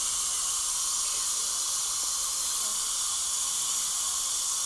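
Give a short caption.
A steady, even hiss with no breaks or distinct events.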